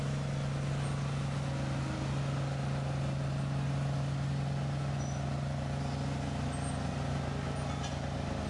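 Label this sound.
diesel engine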